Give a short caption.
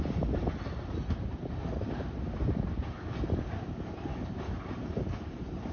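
Freight train's refrigerated boxcars rolling across a river trestle bridge: a continuous low rumble of wheels on rail with scattered clicks over the rail joints, swelling louder a couple of times.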